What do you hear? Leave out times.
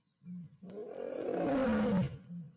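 Male lion roaring in a territorial bout.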